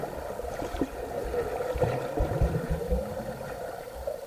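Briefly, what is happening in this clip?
Pool water heard underwater as a freestyle swimmer passes close: muffled churning and bubbling from the strokes and kick.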